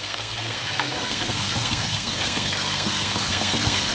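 A whisk stirring yogurt in a pot, a steady swishing of liquid that grows a little louder about a second in. The yogurt is close to the boil, with garlic just added.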